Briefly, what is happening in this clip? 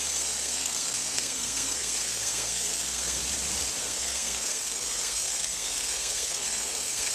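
Fountain jets spraying upward and falling back as a steady, loud rush of splashing water.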